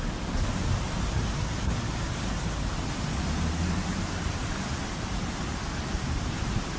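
Fast, turbulent mountain river rushing over rapids below a bridge: a steady, even rush of white water.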